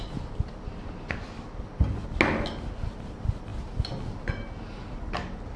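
Rolling pin rolling and knocking against a wooden board as a stuffed paratha is rolled out, with irregular knocks every second or so. Light metallic clinks of bangles ring briefly among the knocks.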